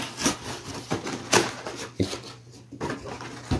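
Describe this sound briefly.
Cardboard shipping box being cut and pulled open by hand: irregular scrapes, rustles and taps of cardboard and packing.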